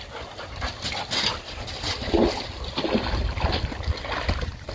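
Dogs playing in a garden pond, with water splashing as one wades through it and a few short dog vocalizations about halfway through.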